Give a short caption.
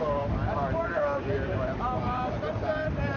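A man's voice talking, too unclear to make out words, over a steady low background rumble.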